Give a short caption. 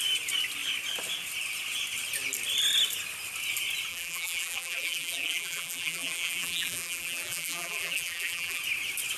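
A large flock of young broiler chicks peeping continuously, a steady high-pitched chorus.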